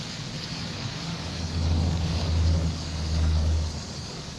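Bus engine droning low, heard from inside the cabin, over a steady hiss of tyres on a wet road. The drone swells for about two seconds from just under two seconds in, then eases off.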